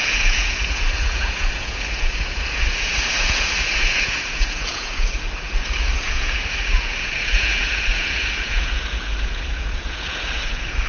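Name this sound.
waves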